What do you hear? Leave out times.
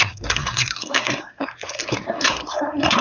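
Close-miked eating of chicken biryani: wet chewing and mouth smacks, with rice and gravy squished and mixed by bare hand on a plate.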